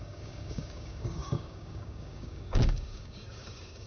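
Inside a vehicle cab: a steady low rumble of the vehicle's running engine, with a few soft knocks in the first second and a half. One loud, short thump comes a little before the three-second mark.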